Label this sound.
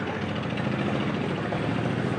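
engine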